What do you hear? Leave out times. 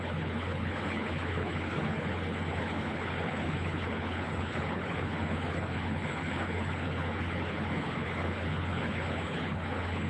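Steady drone of a boat's engine mixed with rushing wind and water noise, heard from aboard the boat.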